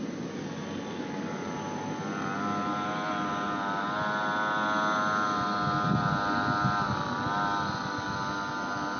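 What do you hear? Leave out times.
Pocket bike's small engine heard from far off, growing steadily louder as it approaches.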